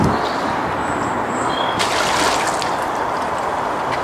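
Water trickling and splashing, with a brief louder rush of water about two seconds in. A few faint high chirps come before it.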